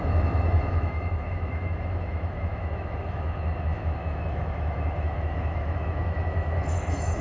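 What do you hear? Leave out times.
Norfolk Southern diesel locomotive passing with its train.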